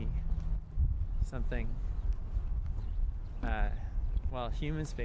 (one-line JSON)
{"title": "East Village, Calgary, AB, Canada - places you can exist", "date": "2012-04-09 13:47:00", "description": "This is my Village\nTomas Jonsson", "latitude": "51.05", "longitude": "-114.05", "altitude": "1040", "timezone": "America/Edmonton"}